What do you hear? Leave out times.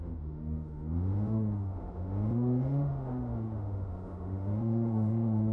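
Modified 2018 VW Golf R mk7.5's turbocharged 2.0-litre four-cylinder engine, with a cold air intake and resonator delete, heard from inside the cabin.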